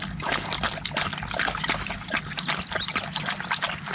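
A dog lapping water from a cut-open plastic container: quick, irregular wet laps, several a second.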